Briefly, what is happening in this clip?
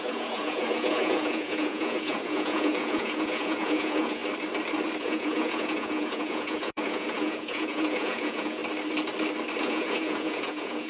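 Drill press drilling through a metal block.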